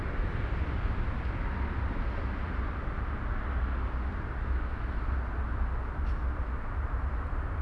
Diegem, near the Ring.
Diegem, proche du Ring.